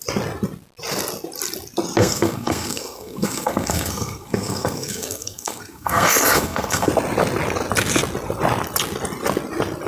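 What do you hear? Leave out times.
Close-miked eating sounds.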